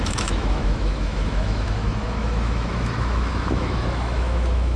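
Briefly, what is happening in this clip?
Seven sharp camera shutter clicks from a Canon EOS R.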